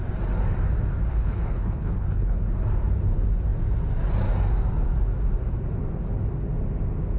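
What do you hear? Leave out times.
Car driving along a road at steady speed: a continuous low rumble of engine, tyres and wind.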